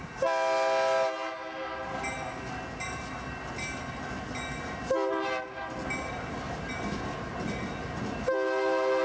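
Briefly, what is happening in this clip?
Air horn of a lead EMD SD60M locomotive sounding five chord blasts, the first two short and the last three longer, over the steady rumble and clickety-clack of a rock train's hopper cars rolling past.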